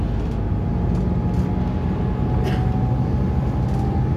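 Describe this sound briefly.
Ride noise inside a Scania articulated bus on the move: a steady engine and driveline hum over a low rumble, its tones slowly drifting up and down in pitch. A few sharp clicks come through now and then.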